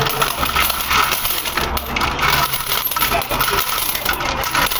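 Coins sliding out of a terracotta clay pot and dropping onto a pile of coins: a steady stream of metallic clinking and jingling.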